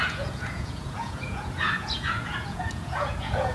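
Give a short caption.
Several dogs barking in the distance, many short barks overlapping at an irregular pace, over a steady low rumble.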